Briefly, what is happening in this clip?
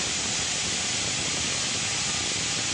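Granite block cutting machines at work: saw blades cutting granite under a cooling-water spray, heard as a loud, steady hiss.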